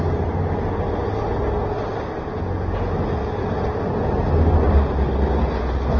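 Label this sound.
engine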